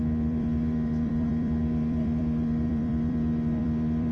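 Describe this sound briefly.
Boeing 737 jet engine heard inside the cabin beside the wing during the climb: a steady drone with a strong, even buzz that holds the same pitch and level throughout.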